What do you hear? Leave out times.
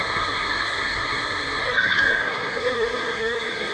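Electric go-kart motor whining as the kart laps.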